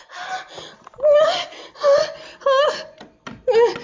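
A woman crying in repeated short, shaky sobs and whimpers, with gasping breaths between them.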